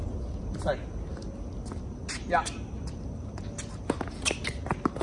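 Tennis play on an outdoor hard court: a quick run of sharp, faint knocks in the second half from the ball being struck and bouncing, mixed with sneaker footsteps on the court surface.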